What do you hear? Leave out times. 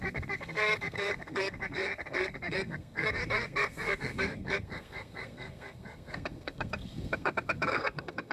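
Ducks and geese quacking and honking in long runs of rapid short notes.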